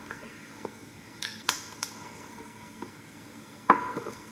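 Metal measuring spoons clinking against each other and on bowls as spices are measured out: a few sharp clinks, the loudest about four seconds in.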